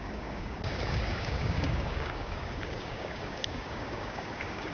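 Shallow river water running over and around rocks, with wind rumbling on the microphone, strongest from about one to two and a half seconds in. A few small clicks, the clearest about three and a half seconds in.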